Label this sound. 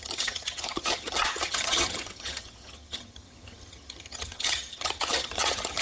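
card pack wrapper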